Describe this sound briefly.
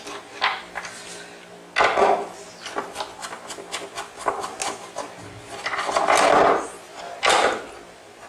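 Screwdriver turning out the screws of a flat-screen TV's stand mount on its plastic back cover: a string of small clicks, with a few louder knocks and scrapes.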